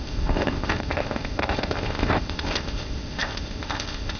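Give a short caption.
Small screwdriver driving small bolts into a carbon-fibre and plastic screen housing: irregular light clicks and short scrapes of the driver and bolts, with knocks as the housing is handled.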